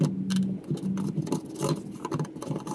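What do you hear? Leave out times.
Scattered light metallic clicks and taps as the oil strainer cover plate of an air-cooled VW engine is fitted back over the crankcase studs by hand, over a faint steady hum.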